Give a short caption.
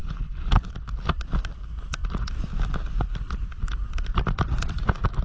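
Snowboard riding through soft, chopped-up powder: the board hissing and scraping over the snow, with many irregular small knocks as it chatters over bumps, over a low rumble of wind on the microphone.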